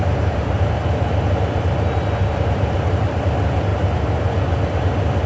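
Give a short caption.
Electric train at a station platform, a JR Kyushu 885 series, giving a steady low rumble with a hum above it. The sound stays even, with no clear change.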